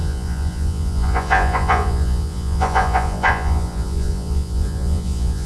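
Metal spoons tapping and scraping against a ceramic plate and a bowl as food is scooped and served, a few light clinks in short clusters over a steady low hum.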